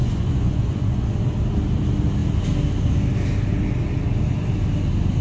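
A steady low rumble with a faint, even hum above it, unchanging throughout.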